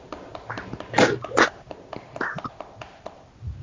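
Two sharp hand claps a little over a second in, about half a second apart.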